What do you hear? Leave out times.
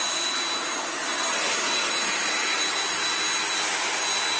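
Turbocharger-blown burn barrel furnace running on unfiltered waste oil: a loud, steady rushing noise with a high, steady whine over it.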